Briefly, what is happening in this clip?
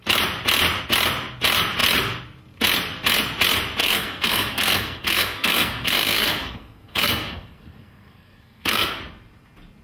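Cordless impact driver hammering a lag screw through a steel garage-door hardware plate into a wooden door jamb. Scattered knocks come first.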